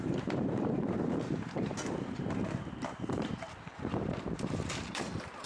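Stunt scooter wheels rolling on concrete, a dense rough rumble over the first half, then sharp clacks and knocks in the second half.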